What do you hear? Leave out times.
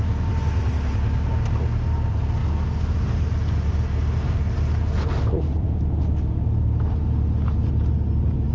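Side-by-side UTV engine idling steadily.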